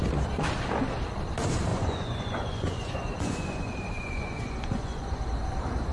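Firecrackers going off now and then: about half a dozen sharp cracks at irregular intervals. In the middle a thin whistle falls slowly in pitch over about three seconds.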